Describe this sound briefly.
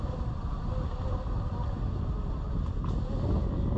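Wind buffeting the microphone while riding a Sur Ron electric dirt bike along a dirt trail, with the electric motor's faint whine wavering in pitch underneath.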